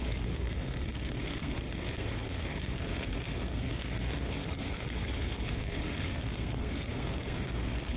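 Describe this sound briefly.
Shielded metal arc (stick) welding with a 7018 electrode: the arc crackles and sizzles steadily without a break while a cover pass is run along a horizontal groove weld.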